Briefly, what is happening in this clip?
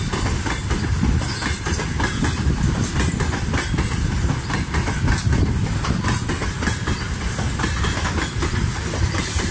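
A long freight train of open-top gondola wagons rolling past close by. Its wheels give a steady rumble and a clickety-clack over the rail joints.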